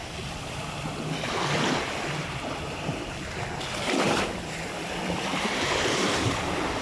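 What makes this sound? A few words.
sea waves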